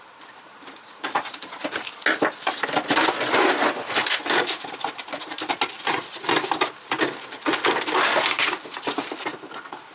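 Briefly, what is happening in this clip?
Hand tools and sheet-metal parts of an old Soviet electric shashlik maker clicking, scraping and rattling as its casing is taken apart, with a few sharper metal knocks among many small clicks.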